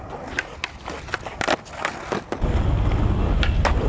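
Skateboard: a few sharp clacks and knocks, then from a little past halfway the loud, steady low rumble of skateboard wheels rolling over rough pavement.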